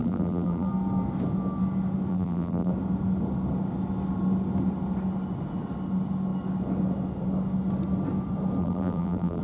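Alstom Citadis tram running along, heard from inside the passenger saloon: a steady low hum over rolling noise, with faint high whining tones that come and go.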